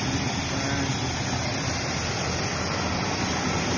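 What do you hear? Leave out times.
Dodge 5.9 Magnum V8 idling steadily, heard close up from the open engine bay.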